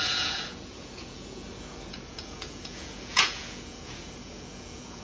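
Café counter background: a low steady hum with a short hiss at the very start, and one sharp clack about three and a half seconds in.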